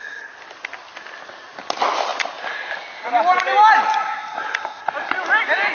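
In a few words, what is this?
cricket bat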